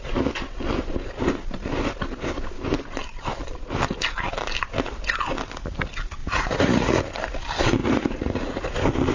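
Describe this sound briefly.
Frozen foam ice being bitten and chewed right at a clip-on microphone.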